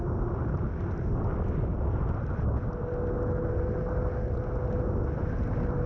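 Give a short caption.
Motorcycle engine running at road speed under heavy wind rush on the helmet-mounted microphone, with tyre hiss from the wet road.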